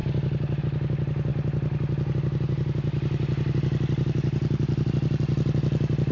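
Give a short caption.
2021 Yamaha XSR700's 689 cc parallel-twin engine idling steadily through a Yoshimura full-system exhaust.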